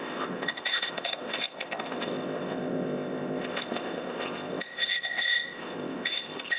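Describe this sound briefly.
Metal objects clinking and knocking together with a bright ringing, in irregular clusters of strikes, amid rustling handling noise.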